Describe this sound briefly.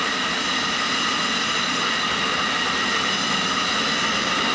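A passenger train rolling past on the tracks: a steady rush of wheel and rail noise with several held high whining tones, slowly getting louder.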